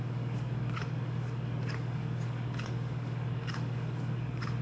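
A steady low hum with a light tick repeating at an even pace, a little faster than once a second.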